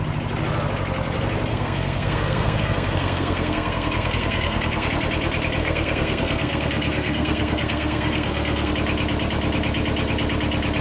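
Kubota B5100E sub-compact tractor's two-cylinder diesel engine idling steadily with an even, fast throb.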